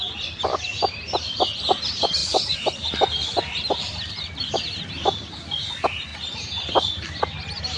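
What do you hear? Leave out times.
A brood of newly hatched chicks peeping continuously in high, rapid cheeps.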